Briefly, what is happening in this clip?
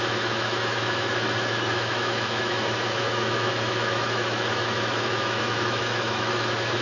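Large dual-extruder 3D printer running: a steady hum with several steady whining tones from its cooling fans and stepper motors as the print head moves over the glass bed.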